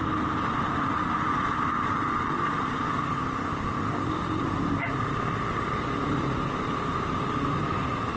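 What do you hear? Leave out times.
Motorcycle riding along at steady road speed: the engine runs with a continuous high whine over road and wind rumble.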